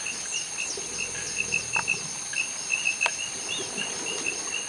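Tropical forest insects and birds: a steady high insect drone and a short chirping note repeated about three times a second, with a few quick falling bird chirps and two or three sharp knocks.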